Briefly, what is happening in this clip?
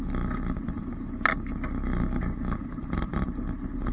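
Off-road 4x4's engine running steadily at low revs while working along a rough track, with occasional sharp knocks and bangs.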